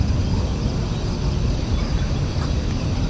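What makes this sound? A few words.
insect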